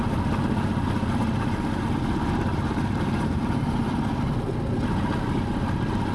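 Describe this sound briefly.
Motorcycle engine running steadily under load while riding up a winding hill road.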